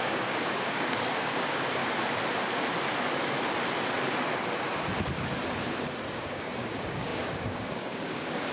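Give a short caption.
Steady rushing hiss of flowing river water, even and continuous.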